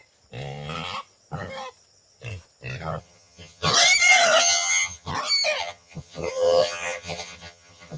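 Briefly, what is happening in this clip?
Wild boar squealing.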